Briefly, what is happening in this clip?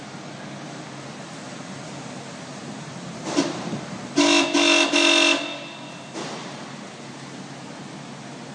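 Car horn wired into the brake-light circuit, sounding in short loud blasts each time the brakes are applied.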